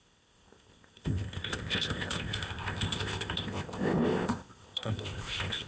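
Quick clicking and light rattling from a Grizzly G9972Z metal lathe as its carriage handwheel is turned by hand, over a low hum that starts about one and a half seconds in. Two louder bumps come near the end.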